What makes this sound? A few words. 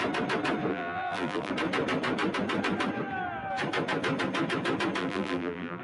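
machine gun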